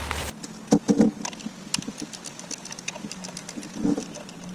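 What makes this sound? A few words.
hand tool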